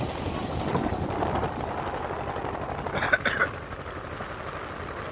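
A cargo boat's engine runs steadily under way, with wind and water noise. About three seconds in there is a brief, louder burst.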